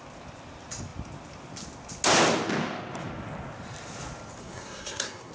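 A single gunshot about one and a half seconds in, with a long echoing tail as it dies away. A few short sharp clicks follow near the end.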